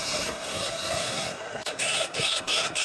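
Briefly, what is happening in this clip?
A hand tool scraping and cutting against wood spinning on a woodturning lathe, in many short repeated strokes over a steady hum.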